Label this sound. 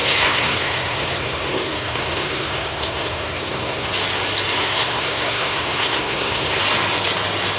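frying chicken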